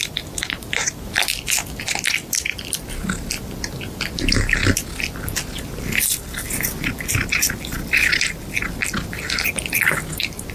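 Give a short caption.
A cat chewing and smacking at a treat held to its mouth: a dense, irregular run of small sharp clicks.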